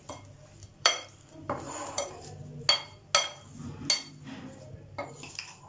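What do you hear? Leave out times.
Raw chicken pieces being tossed by hand in a glass mixing bowl of dry flour and cornflour, with irregular taps and clinks against the glass.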